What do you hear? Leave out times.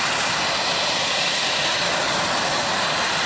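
Jet airliner's engines at takeoff thrust as it climbs away, with a tone slowly falling in pitch.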